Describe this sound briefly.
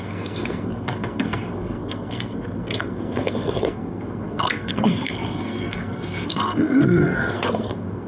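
Close-miked chewing and mouth noises of people eating dumplings and noodles, with frequent sharp clicks of spoons and forks against plates and bowls.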